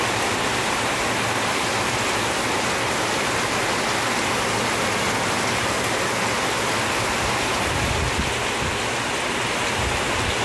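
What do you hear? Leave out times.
Heavy rain pouring steadily, a dense even hiss with no letup.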